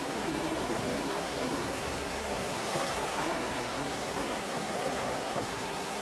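Steady, even noise wash of a windy, wet city after rain, with a couple of faint ticks about halfway through.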